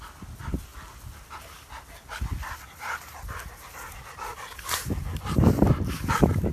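Dogs panting up close, soft at first and loudest over the last few seconds.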